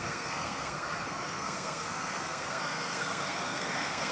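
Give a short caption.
JCB backhoe loader's diesel engine running steadily while the backhoe digs.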